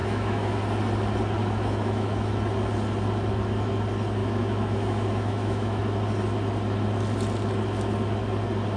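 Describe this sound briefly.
Steady low mechanical hum with several fixed tones, like a motor or appliance running.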